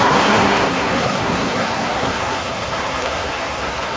溪口, 淡水區, New Taipei City - sound of the waves
Sound of the waves, coastal
Zoom H2n MS+XY
New Taipei City, Tamsui District, 21 November 2016, 16:28